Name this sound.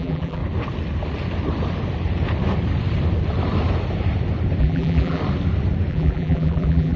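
wind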